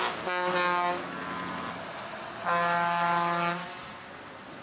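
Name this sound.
truck horn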